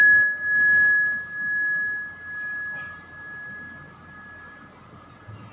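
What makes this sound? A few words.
bell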